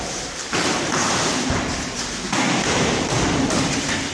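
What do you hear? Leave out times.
Gloved punches and shin-guard kicks landing during kickboxing sparring, a series of sharp thuds.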